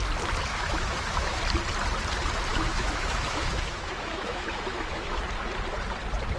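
Small mountain stream running over rocks: a steady rushing splash, with a low rumble underneath.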